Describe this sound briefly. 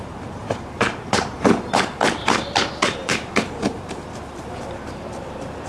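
Hands slapping down the body and legs in qigong slapping.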